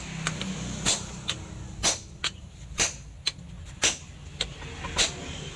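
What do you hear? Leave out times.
Hammer blows on red-hot steel knife stock on a steel post anvil, a sledge striking a handled set hammer held on the blade.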